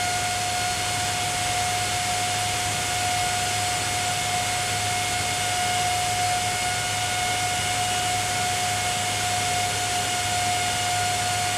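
Sanyo Denki 9GV5748P5H09 48 V brushless fan running at about 6,100 RPM: a loud, steady whine over a rush of air.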